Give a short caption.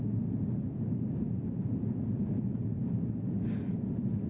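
Steady low cabin noise of a jet airliner descending to land: engines and airflow heard from inside the passenger cabin.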